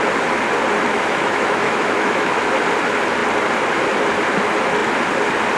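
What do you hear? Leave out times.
Steady, even rushing noise with no stag roars or other animal calls.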